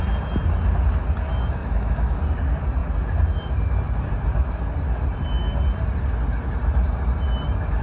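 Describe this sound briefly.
Union Pacific diesel locomotives, a GE C45AH with EMD SD70ACE units behind it, running with a deep steady rumble.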